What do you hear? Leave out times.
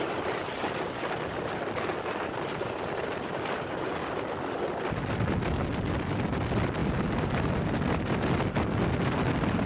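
Hazara Express passenger train running at speed, heard from aboard: a steady rush of wind and running noise, with wind buffeting the microphone.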